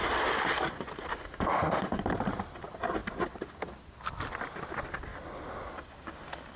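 Dry grass rustling and crackling as a crashed foam RC jet is picked up out of it. There is a rush of noise in the first second, and the loudest stretch is a quick run of crackles about two seconds in, followed by faint scattered ticks.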